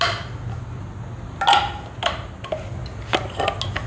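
Scattered sharp clicks and light metallic taps from a wok of oil heating on a gas stove, the loudest about two seconds in, over a steady low hum.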